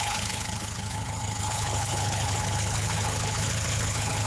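Moskvich 2140's four-cylinder petrol engine running steadily, with a thin steady whine above it, getting a little louder about two seconds in.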